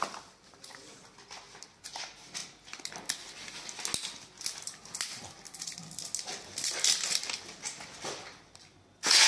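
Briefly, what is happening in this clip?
Handling noise from small plastic cream jars and cardboard cartons.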